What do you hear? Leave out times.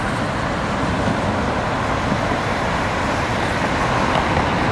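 Road traffic on a bridge.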